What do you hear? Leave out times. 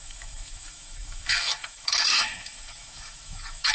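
A plastic zip tie being ratcheted tight around a bundle of solar cables on a steel racking rail: three short zips.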